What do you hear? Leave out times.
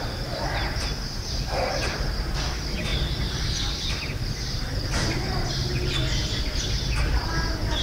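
Steady high-pitched insect chirring with many short bird chirps and calls scattered through it, over a low steady rumble.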